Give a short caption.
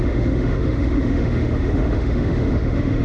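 Motorcycle engine running steadily while riding at road speed, with tyre and road noise.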